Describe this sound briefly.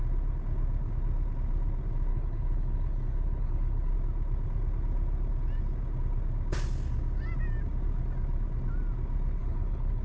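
Heavy truck's engine running steadily as it pulls a trailer, a continuous low rumble.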